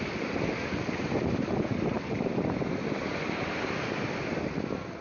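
Small waves washing and breaking at the shoreline, a steady rushing surf that swells about one and a half seconds in, with wind buffeting the microphone.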